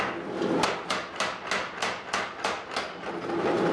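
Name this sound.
hammer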